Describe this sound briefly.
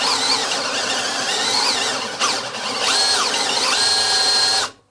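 Power drill boring into a walnut chair leg held in a vise, the motor's pitch wavering and gliding as the bit goes deeper.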